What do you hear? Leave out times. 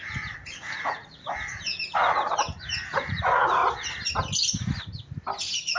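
Hen squawking and clucking repeatedly with falling cries as a toddler grabs at it, while chicks peep in quick high chirps.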